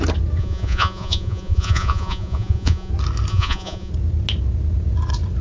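Clear slime with bead charms pulled from its plastic tub and poured onto other slimes, with sticky crackling and several sharp plastic clicks from the tub, the loudest about four and a half seconds in. A steady low hum runs underneath.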